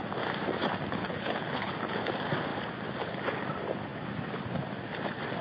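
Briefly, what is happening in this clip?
Tall meadow grass brushing and swishing against the camera as it moves through, with irregular sharp crackles of stalks over a steady rush of wind on the microphone.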